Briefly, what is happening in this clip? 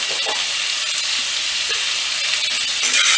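Sliced eggplant sautéing in oil in a clay pot, sizzling steadily.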